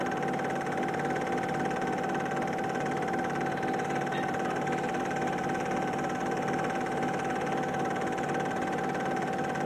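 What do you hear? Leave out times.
Super 8 film projector running: a steady mechanical whirr with a constant hum, unchanging throughout.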